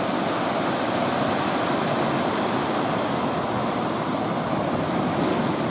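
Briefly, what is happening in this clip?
Steady rush of surf.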